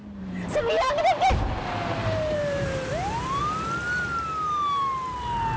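A car crash: a short screech and crash about a second in, ending in a heavy impact. Then an emergency-vehicle siren wails, dipping, rising to a peak, then falling slowly.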